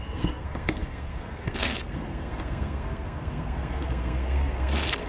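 Busy city street sound: a steady low traffic rumble with noisy bursts of hiss and a few clicks, cut off abruptly near the end.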